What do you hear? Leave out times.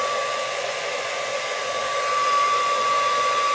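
Handheld blow dryer running steadily: airflow noise with a constant high whine.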